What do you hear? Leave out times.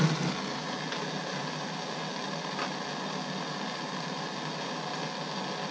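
Hose-fed gas torch burning with a steady hiss as it heats a copper pipe joint for soldering.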